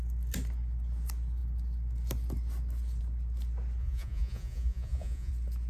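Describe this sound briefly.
Light handling noises of fabric and tape being pressed down on hooped fabric.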